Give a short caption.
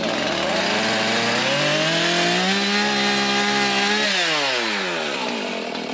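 Two-stroke gas chainsaw running.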